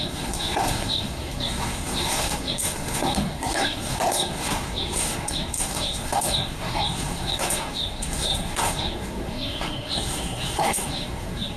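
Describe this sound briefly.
Hands and glass bangles working a dry semolina and flour dough in a steel plate, giving sharp irregular clicks and clinks, with birds chirping in the background.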